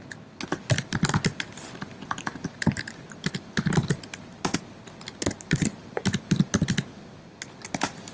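Typing on a computer keyboard: quick, irregular runs of key clicks, with a short pause near the end.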